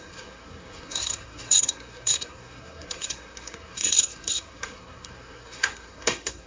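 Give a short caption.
Socket ratchet clicking in short, uneven bursts as the 10 mm nut on a car battery terminal clamp is turned to disconnect the battery, with a couple of sharper metal knocks.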